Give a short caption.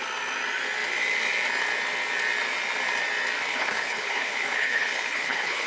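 Cuisinart seven-speed electric hand mixer running steadily at low speed, its beaters working flour into a thick batter; a steady high motor whine over a whirr.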